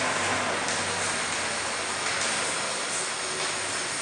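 Chalk writing on a blackboard: faint scratches and taps of the chalk stroking out letters, over a steady background hiss and low hum.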